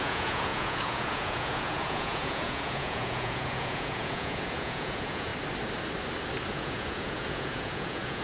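Creek water rushing steadily over rocks in a small whitewater cascade.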